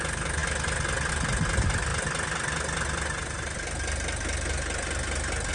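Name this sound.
car engine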